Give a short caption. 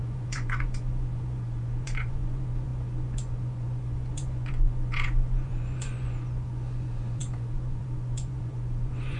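Computer mouse clicking at irregular intervals.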